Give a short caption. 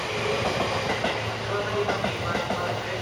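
Electric multiple-unit train rolling into the station at low speed. The wheels clack over rail joints and points, under a steady loud running noise.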